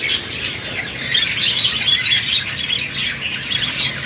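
Caged budgerigars chirping and chattering continuously, many short overlapping chirps, with one louder sharper call near the end.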